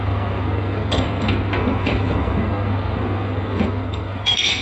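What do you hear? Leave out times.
A wrench clicking and clanking against a chrome sink P-trap as its slip nut is tightened: scattered sharp metal knocks.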